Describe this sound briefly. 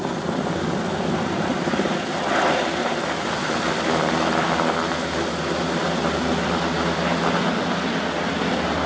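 Black Hawk helicopter's rotors and twin turbine engines running steadily overhead as it carries a slung chairlift tower section on a long line.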